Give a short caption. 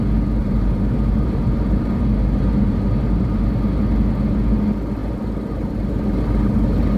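Road noise inside a moving car's cabin at highway speed.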